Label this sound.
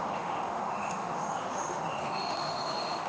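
horse hooves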